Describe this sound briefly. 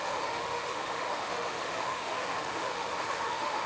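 HO-scale model freight train cars rolling along the track with a steady rolling hiss.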